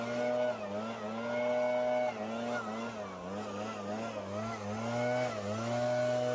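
Gas backpack leaf blower engine running at high throttle, blowing debris off a roof. Its pitch dips and climbs back several times in the middle as the throttle is eased and opened again, then holds steady.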